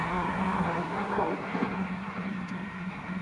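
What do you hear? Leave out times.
Greater Anglia Class 379 electric multiple unit running into the platform.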